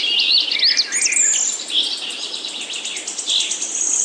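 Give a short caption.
Birds singing.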